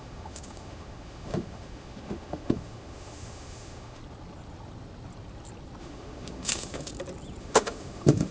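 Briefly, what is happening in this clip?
Scattered knocks and clicks as a caught bass and fishing gear are handled in a plastic kayak.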